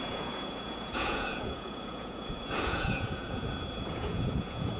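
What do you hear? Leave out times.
Steam locomotive C11 171, a C11-class tank engine, moving off slowly.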